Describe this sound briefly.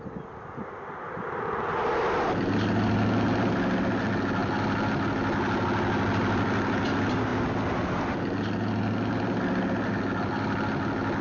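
A motor running loudly and steadily with a low hum.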